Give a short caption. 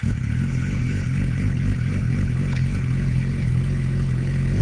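2008 Suzuki GSX-R600's fuel-injected inline-four through a Yoshimura aftermarket exhaust.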